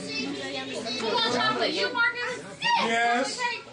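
Young children's voices chattering, the words unclear, with one louder voice about three seconds in.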